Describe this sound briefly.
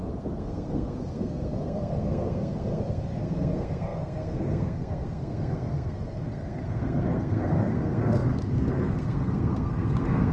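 Low rumble of an aircraft passing, with a faint high whine that slowly falls in pitch.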